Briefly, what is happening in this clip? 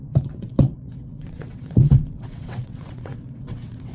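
Plastic wrap crinkling as it is cut off and pressed down around a bubble-wrapped package, with a few sharp knocks and thumps.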